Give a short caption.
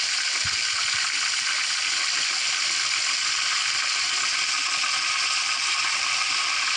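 Hot oil sizzling steadily around a whole fish frying in a wok, an even, unbroken hiss.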